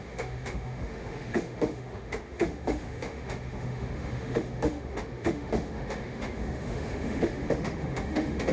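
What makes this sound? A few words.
train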